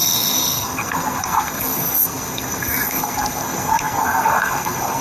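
Underwater sound from a scuba dive: exhaled bubbles from a diver's regulator gurgling and hissing faintly, with a few small clicks, the sharpest about four seconds in.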